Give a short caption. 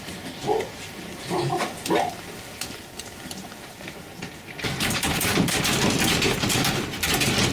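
A few short, high whimpering calls from an arctic fox cub in a wire cage.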